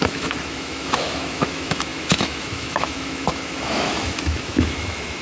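Arabian horse sniffing and nuzzling at the camcorder, close to the microphone: a scatter of small clicks and soft snuffling breaths. A sudden loud rumble of noise breaks in right at the end.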